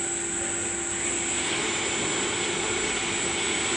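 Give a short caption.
Inclined cleated belt conveyor running empty: a steady mechanical hum from its drive motor, gearbox and moving belt.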